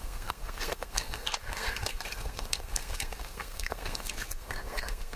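Close-miked chewing and crunching of frozen ice cream bars, a dense run of sharp crackling clicks as the frozen coating and filling break between the teeth, over a steady low rumble.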